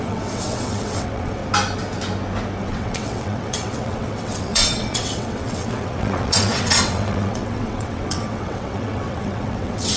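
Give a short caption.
Metal spatulas and small copper pans clinking and knocking on a steel teppanyaki griddle.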